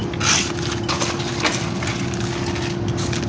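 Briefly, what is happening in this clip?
Scattered metallic clicks and jingles, like tools and metal parts being handled, over a steady hum.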